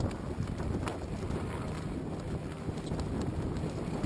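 Wind buffeting the camera's microphone: a steady, heavy low rumble, with a faint click about a second in.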